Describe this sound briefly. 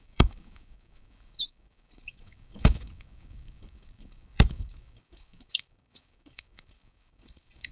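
Birds chirping in short high calls.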